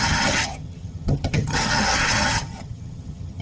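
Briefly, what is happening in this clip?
A dull kitchen knife being drawn again and again through the abrasive slots of a FairyCat 4-stage pull-through knife sharpener.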